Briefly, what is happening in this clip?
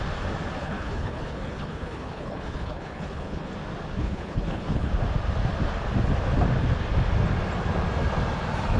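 Semi truck on the road: engine and road rumble with wind buffeting the microphone.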